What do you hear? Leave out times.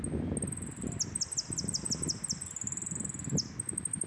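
Caged saffron finch (jilguero) singing.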